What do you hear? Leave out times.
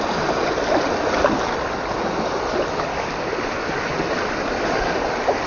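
River current flowing steadily, an even rush of water, with a few faint clicks.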